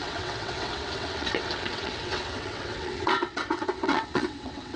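Aluminium lid being set on a large aluminium cooking pot: a couple of light clinks, then a cluster of metallic knocks and rattles about three to four seconds in, over a steady low sizzle of chicken frying in the pot.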